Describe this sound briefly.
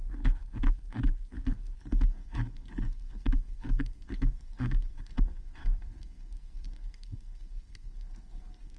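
Underwater sound picked up by an action camera mounted on a speargun.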